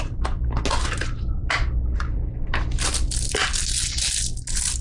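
A few light taps and rustles as a small cardboard knife box is handled, then a thin plastic bag crinkling busily from about three seconds in as a folding knife is unwrapped from it.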